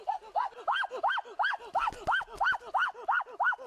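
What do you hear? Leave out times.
A boy's voice.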